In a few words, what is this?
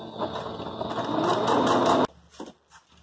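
sewing machine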